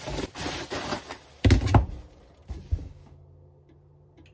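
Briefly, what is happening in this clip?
Bubble wrap rustling and crinkling as it is handled in a cardboard box.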